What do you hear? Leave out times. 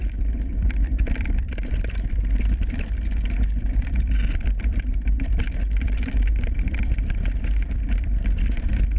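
Wind buffeting the microphone of a camera riding along on a mountain bike descending a dirt trail, a heavy steady rumble over constant small clicks and rattles from the bike and tyres on the rough ground.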